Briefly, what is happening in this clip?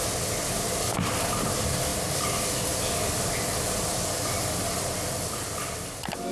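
Water running steadily from a bathroom sink tap.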